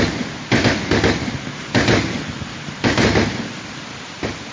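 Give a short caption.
Vehicle-mounted heavy machine guns of the Browning M2 .50-calibre type firing single shots and short bursts of two or three, each crack trailing an echo.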